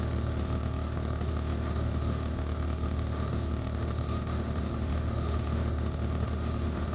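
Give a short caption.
Small single-cylinder 224cc engine running steadily at cruising throttle, pushing a flat-bottom jon boat with a 7-inch two-blade prop. The pitch and level hold constant.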